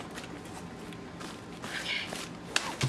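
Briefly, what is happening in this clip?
Paper and plastic packaging rustling in the hands.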